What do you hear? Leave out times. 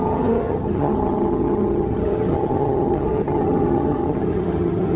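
Kawasaki ZX-10R superbike's inline-four engine under way, with the revs rising and falling with throttle and gear changes.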